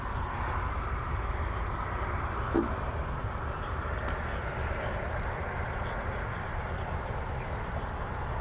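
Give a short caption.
Crickets chirping in a steady high trill with brief breaks, over a constant low rumble.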